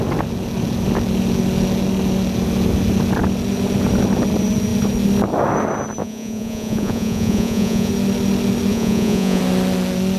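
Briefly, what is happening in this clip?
Tricopter's three SunnySky 1400KV brushless motors and propellers whirring steadily in flight, heard from the onboard camera, the pitch shifting as the throttle changes.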